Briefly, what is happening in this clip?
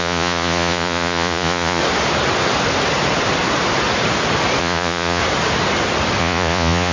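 Shallow river rushing over rocks and rapids: a steady, even hiss of running water.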